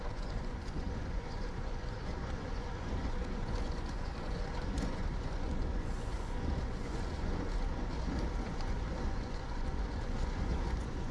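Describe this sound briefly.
Steady wind rush on a foam-covered GoPro microphone, mixed with the tyre and road noise of a 1999 Felt 50 bicycle riding along a road.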